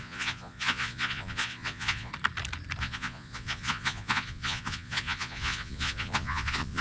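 Chickens pecking grain from a metal feeder pan: rapid, irregular sharp clicks of beaks striking the feed and the pan, several a second.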